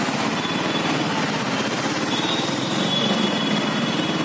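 Royal Enfield Bullet 350's single-cylinder engine running at riding speed, mixed with wind and wet-road tyre noise, heard from the pillion seat. A faint high whine runs through the middle.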